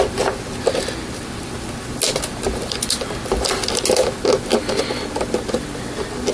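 Irregular small clicks and scrapes of a D-sub (VGA) cable plug being worked into a monitor's input socket, with one sharper click a little over two seconds in.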